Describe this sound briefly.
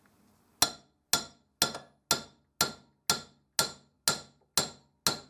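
Hammer blows ringing through a tube and drift as a new steering-head bearing is knocked down onto the motorcycle's steering stem.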